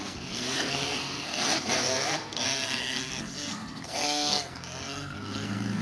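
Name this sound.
dirt bike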